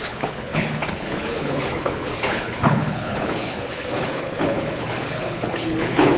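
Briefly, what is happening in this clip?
Indistinct voices, with scattered knocks and footsteps, inside a stone building.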